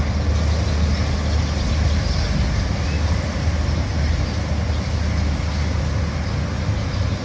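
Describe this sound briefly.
River cruise ship's diesel engines running, heard from the bank as a steady low drone.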